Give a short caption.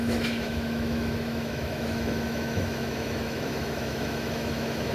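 Diesel engine of a Freightliner trash truck running with a steady whine.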